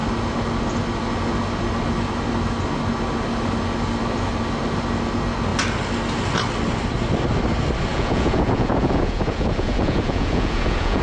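Lennox Elite EL16XC1 outdoor air-conditioner condensing unit starting up: a steady hum with a held tone, and two sharp clicks around five and a half and six seconds in. After that the condenser fan spins up and the rush of air grows louder.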